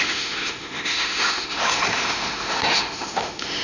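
A page of a large hardback picture book being turned by hand: paper rustling and scraping, with a sharp click about three seconds in.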